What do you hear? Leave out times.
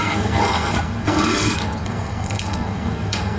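Steel ladle stirring dal in a metal pan.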